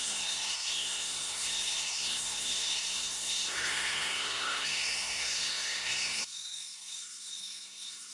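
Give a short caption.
Angle grinder with a flap disc grinding steel: a steady rasping hiss with the motor's whine wavering up and down as the load changes.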